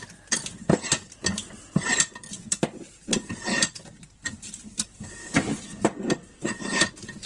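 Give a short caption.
Irregular metallic clicks and clinks, a few with a short ring, as a bench vise is tightened onto the steel recoil spring of a chainsaw starter.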